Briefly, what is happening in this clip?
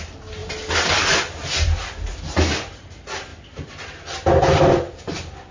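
Cardboard packaging being handled: flaps and panels scraped, pulled and set down in irregular rustling bursts.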